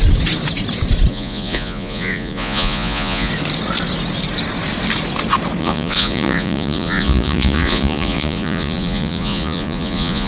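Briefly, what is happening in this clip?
Birds calling in the background: short, scattered calls over a steady low hum.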